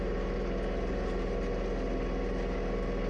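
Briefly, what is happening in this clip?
John Deere 2038R compact tractor's diesel engine running steadily under load while pulling a chain harrow across pasture.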